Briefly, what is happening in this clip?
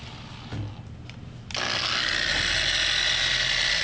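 Mirka electric sander wet-sanding the clear coat on a painted motorcycle tank, its motor giving a steady whine that wavers a little in pitch.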